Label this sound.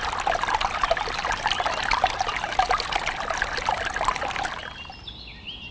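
water stream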